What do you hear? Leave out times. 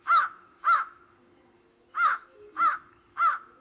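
Crow cawing.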